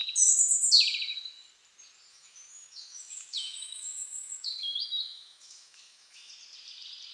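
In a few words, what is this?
songbird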